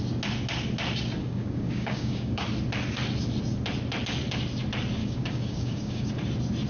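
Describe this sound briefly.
Chalk tapping and scratching on a chalkboard as words are handwritten in quick short strokes, over a steady low hum.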